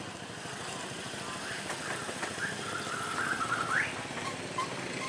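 Diesel-electric locomotive's engine running as it draws a passenger train slowly towards the camera. A wavering high-pitched tone joins about two seconds in and climbs sharply before breaking off near four seconds.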